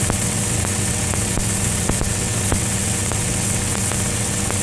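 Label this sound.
mains hum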